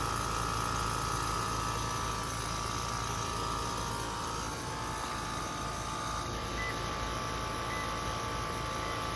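American Standard Silver series central air conditioner condensing unit running: a steady rush of air from the condenser fan over a low, even hum, with a faint steady whine.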